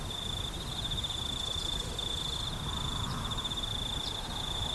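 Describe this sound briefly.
Insects trilling in one steady, unbroken high tone, over a constant low rumble.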